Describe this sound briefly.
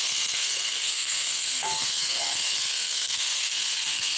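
Masala-coated seer fish slices shallow-frying in oil on a flat tawa.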